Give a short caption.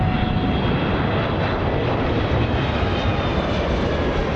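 Boeing 777-200 airliner on landing approach passing low overhead: a steady jet roar from its two turbofan engines with high whining tones that drift slightly in pitch.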